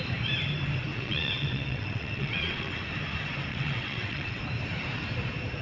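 Several short, high chirping calls, a few seconds apart, over a steady low rumble of outdoor background noise.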